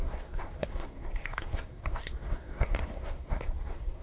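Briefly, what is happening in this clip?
Close-miked eating sounds: crisp crunching bites of a raw red onion and wet, sticky chewing of luchi and chicken curry, full of small mouth clicks and smacks, over a steady low hum.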